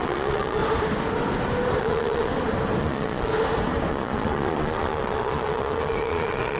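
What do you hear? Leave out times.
Electric go-kart running flat out on a concrete track.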